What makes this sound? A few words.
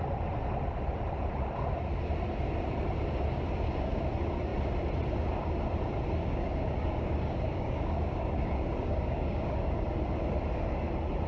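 train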